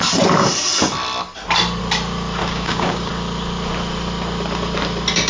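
Fusion heat press being opened: a noisy rush lasting about a second and a half as the heated upper platen is lifted off the pressed shirt and swung aside. A steady machine hum follows and carries on.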